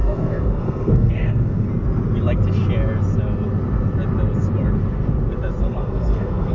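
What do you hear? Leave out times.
Steady low rumble of a car driving, engine and tyre noise heard from inside the cabin, with voices talking on and off over it.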